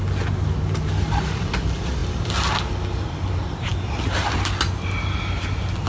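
Two swings of a softball bat whooshing through the air about two seconds apart, with a few light ticks, over a faint steady low hum.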